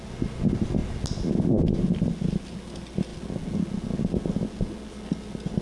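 Handling noise from a handheld microphone being carried over and passed to a new speaker: irregular low thumps and rubbing, with one sharp click about a second in.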